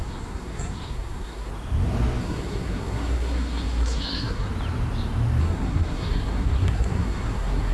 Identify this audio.
Soundscapes > Nature
A recording next to a canal. Wombourne, South Staffordshire. Day time.